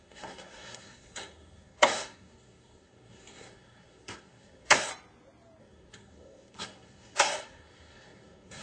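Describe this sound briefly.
Drywall knockdown knife swept over a wet texture patch on a wall.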